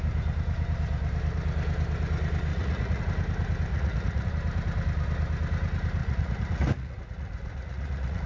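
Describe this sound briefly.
A Suzuki cruiser motorcycle's V-twin engine idling steadily on a 20-degree day, running smoothly in the cold.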